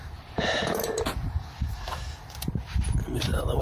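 Scattered clicks and knocks of a socket wrench being worked on an engine block's coolant drain plug.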